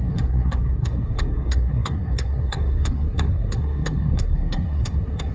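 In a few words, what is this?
turn signal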